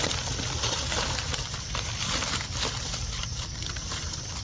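Rustling and crackling of dry leaf litter and undergrowth as hands dig out and pick a mushroom from the forest floor, with light scattered clicks.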